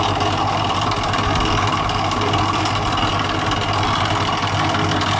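LG front-loading washing machine's drain pump humming steadily while the machine tries to pump out before the spin, without moving the water: the owner says the pump has no pressure left, the fault behind the machine's OE (drain) error.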